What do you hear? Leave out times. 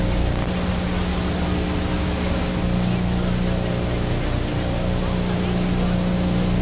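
Steady hiss with a low electrical mains hum: the background noise of an old videotape recording, with no distinct sound event.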